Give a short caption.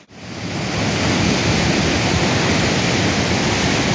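A swollen, muddy river in flash flood rushing past close by: a loud, steady, dense noise of churning floodwater.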